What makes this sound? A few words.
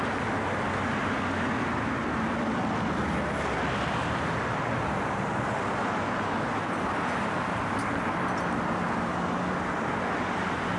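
traffic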